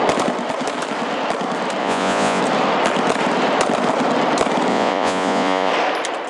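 A firing line of semi-automatic pistols shooting at once: many overlapping handgun shots a second, blurring into a continuous crackling volley.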